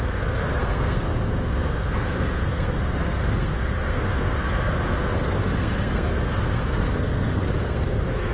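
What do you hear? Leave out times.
Kugoo G-Booster electric scooter riding along: a steady rush of wind and tyre noise, with a thin motor whine that slides up and down in pitch as the speed changes, played back at double speed.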